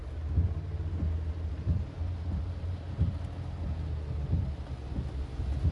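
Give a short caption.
Rain pattering on a car's windshield and roof, heard from inside the moving car over a steady low rumble of car and road.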